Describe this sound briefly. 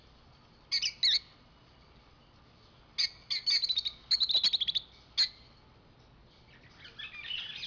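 Caged parrots calling: repeated short, shrill squawks and chirps in bursts.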